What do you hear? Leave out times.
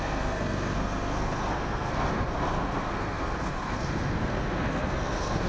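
Go-kart engine running hard through the corners, its pitch rising and falling with the throttle, heard from the driver's helmet.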